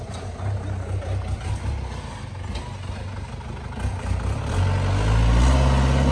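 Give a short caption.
Mahindra 4x4 jeep engine running as the jeep crawls through deep mud ruts.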